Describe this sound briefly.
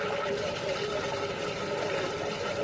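Water swirling and gurgling as it drains down a whirlpool vortex, over a steady hum, with splashes as the toy truck tumbles at the drain hole.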